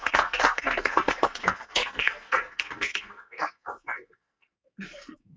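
Audience applause: dense clapping that thins to a few scattered claps and stops about four seconds in, followed by one short noise near the end.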